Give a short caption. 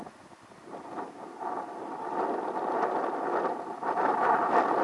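Embraer 170 jet, with its CF34 turbofans, rolling along a wet runway toward the microphone.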